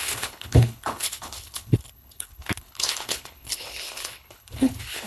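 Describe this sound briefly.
Plastic bags of diamond-painting drills crinkling and rustling in short, irregular handling sounds.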